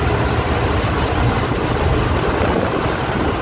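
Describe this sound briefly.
Steady low rumble of a vessel's engines on the open deck at sea, with wind buffeting the microphone.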